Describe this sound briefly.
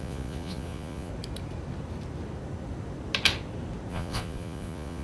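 Scattered sharp clicks and crackles of a plastic blister pack being torn and pried open to free a new CR2032 coin cell, over a steady low hiss.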